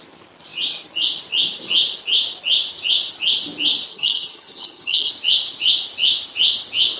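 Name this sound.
bird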